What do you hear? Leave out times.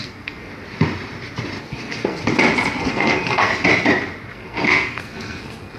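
Plastic baby push-walker toy knocking and rattling as it is pushed and turned on a hardwood floor.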